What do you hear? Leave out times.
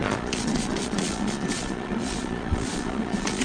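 Pump bottle of makeup setting spray misting the face in a series of short sprays.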